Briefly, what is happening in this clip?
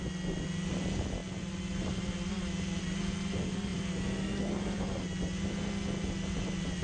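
Multirotor drone's motors and propellers humming steadily, a low hum under several high whines.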